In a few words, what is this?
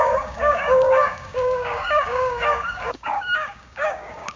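beagle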